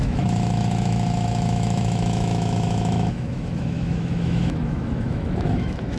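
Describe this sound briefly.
Diesel engine of a 1975 Dodge Bighorn tandem-axle tractor running steadily under way, heard from inside the cab.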